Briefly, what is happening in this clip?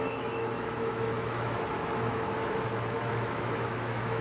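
Bullard CNC vertical boring mill running, a loud steady mechanical hum made of a low drone and a higher steady tone.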